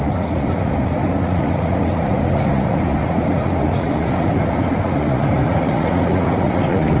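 Class 26 diesel locomotive D5314's Sulzer six-cylinder engine running steadily as the locomotive moves slowly toward the listener to couple up to its coaches, growing a little louder near the end.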